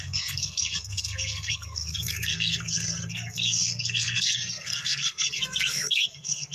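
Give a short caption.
Zebra finches in a nest pot giving a dense run of rapid, raspy calls without pause.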